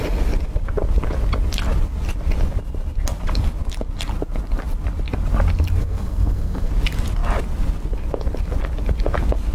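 Close-miked eating of a taro cream mille crepe cake: soft wet chewing and mouth clicks, with scattered sharp clicks and smacks over a steady low rumble.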